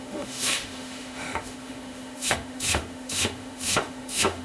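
Kitchen knife chopping turnip greens on a plastic cutting board: one stroke about half a second in, then steady chopping at about two strokes a second from about two and a half seconds in. A steady low hum runs underneath.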